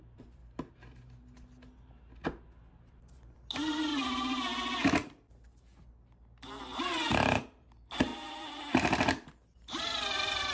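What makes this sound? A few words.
cordless drill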